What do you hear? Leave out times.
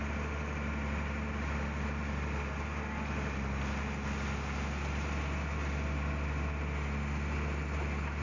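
Mitsubishi hydraulic excavator's diesel engine running steadily under hydraulic load while the boom and bucket dig mud from a ditch, heard from the operator's cab. The engine note shifts slightly now and then as the load changes.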